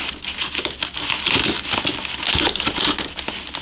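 Cracked tablet display glass crackling and snapping as a thin metal pry tool is pushed in under its edge, prying the screen away from its adhesive. The crackles are small and irregular, with a few sharper snaps about halfway through.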